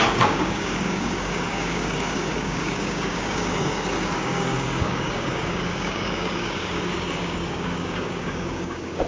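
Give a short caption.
Hitachi hydraulic excavator's diesel engine running steadily while it digs and loads soil into dump trucks.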